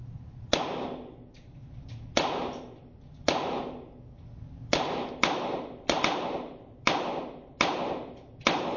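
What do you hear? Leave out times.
.22 Walther GSP target pistol shots heard from down-range near the target.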